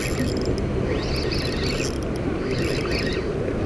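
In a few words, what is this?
fishing reel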